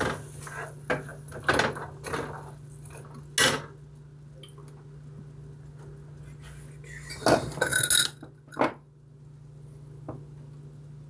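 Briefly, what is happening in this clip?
Kitchen dishes and utensils clattering: a series of separate knocks and clinks.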